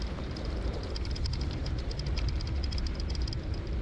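Steady wind rumble on the microphone while moving along a wet path, with rapid, uneven light ticking over it.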